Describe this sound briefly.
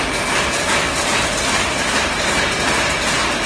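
Single-wire chain link fence machine running, a steady loud mechanical clatter of rapid clicks with a faint whine.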